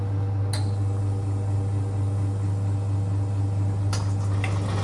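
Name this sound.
espresso machine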